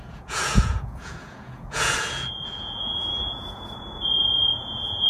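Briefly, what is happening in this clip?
A couple of thumps.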